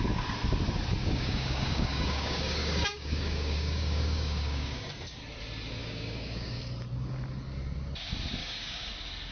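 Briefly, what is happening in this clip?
Lorries' diesel engines running and pulling past, engine pitch stepping up and down, with abrupt breaks where one take changes to the next.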